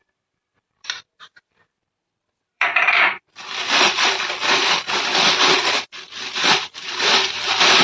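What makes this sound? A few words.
plastic bag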